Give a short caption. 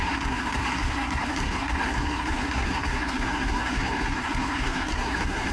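Tractor diesel engine idling steadily, a fast even low throb with no revving.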